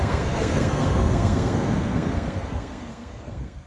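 Ocean surf breaking and washing up a sandy beach, with wind buffeting the microphone; it eases off about three seconds in.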